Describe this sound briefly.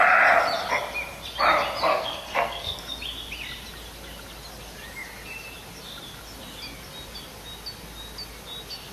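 Roe deer doe giving alarm barks.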